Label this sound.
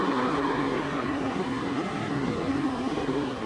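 steam train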